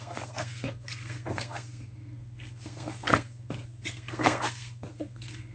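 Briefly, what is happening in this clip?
Glossy pages of a large hardcover book being leafed through by hand.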